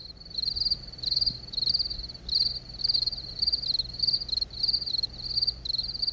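Cricket chirping in an even rhythm, about three short high trilled chirps every two seconds.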